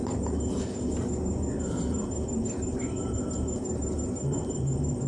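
A faint, steady high-pitched cricket trill under a low background hum, with one soft tap about a third of half a second in as folded paper is pressed down by hand.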